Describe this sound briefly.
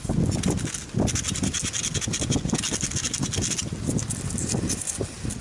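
Close rubbing and rustling of hands handling small wooden model-ship parts against the wooden hull, going on throughout, with three sharp clicks spread through it.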